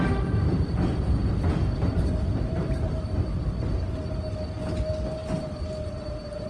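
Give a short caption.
An R142A subway train rolling along the platform, with a low rumble and clicks from the wheels.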